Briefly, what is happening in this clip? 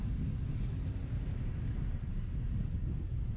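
Wind buffeting the microphone of a moving camera: a steady, fluctuating low rumble, with some vehicle road noise mixed in.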